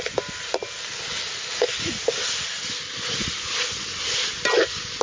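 Masala-coated quail pieces sizzling in a pan as they are stirred with a metal slotted ladle, which clinks against the pan several times.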